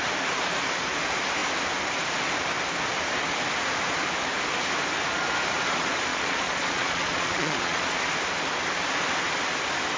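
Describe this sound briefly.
Heavy rain pouring steadily on leafy trees: a dense, even hiss.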